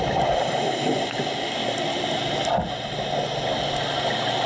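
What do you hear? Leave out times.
Steady underwater noise picked up through a camera's dive housing.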